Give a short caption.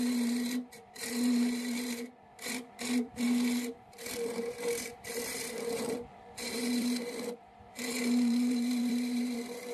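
Small wood lathe running with a steady hum while a hand-held chisel scrapes the spinning wooden handle, a hissing cutting noise over the motor.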